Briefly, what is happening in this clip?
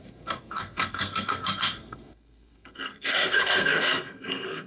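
Short cut-together bursts of hand metalwork on aluminium parts: scraping, tapping and parts being fitted. These end in a run of rapid rasping strokes of a hand file along the edge of an aluminium plate, deburring it.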